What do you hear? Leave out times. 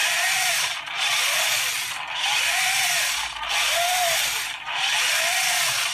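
InMoov robot's stomach section tilting back and forth on its motor-driven side screw pistons.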